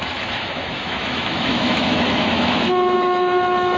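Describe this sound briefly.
Indian Railways WAP-7 electric locomotive sounding two long horn blasts as the express passes at speed.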